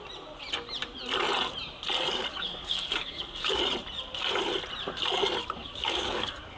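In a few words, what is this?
milk squirt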